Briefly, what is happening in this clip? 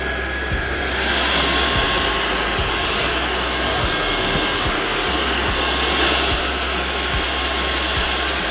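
Ultenic U11 cordless stick vacuum running as it is pushed across a tiled floor.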